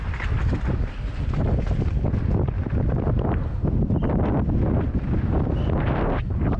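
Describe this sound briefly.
Wind buffeting the microphone at downhill riding speed, with the downhill mountain bike's tyres on loose dirt and rock and the bike clattering over bumps.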